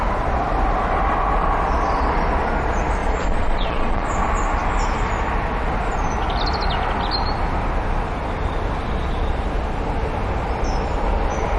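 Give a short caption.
Class 47 diesel locomotive running light in the distance.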